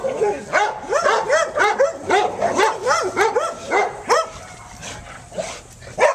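Dog barking repeatedly in short, quick barks, several a second and overlapping in the first half, then fewer and more spaced out, with a couple of louder barks near the end.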